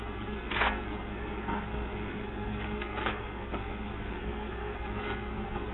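A knife peeling a potato by hand: a few short, soft scrapes, the clearest about half a second in, over a steady low electrical hum.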